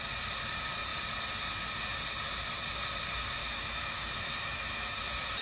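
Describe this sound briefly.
The F135 turbofan of an F-35 Lightning II running with a steady high whine.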